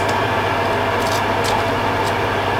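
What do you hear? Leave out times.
Freshly baked croissants handled: light clicks and rustles as they are set on a wire cooling rack.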